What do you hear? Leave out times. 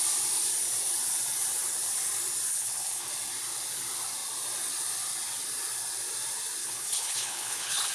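Air-conditioner cleaning acid fizzing on an aluminium drinks can, a steady high hiss of bubbling as the acid attacks the metal.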